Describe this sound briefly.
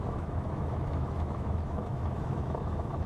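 A dense, steady chorus of honking from a large flock of geese.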